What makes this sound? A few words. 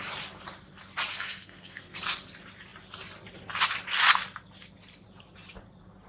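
leaves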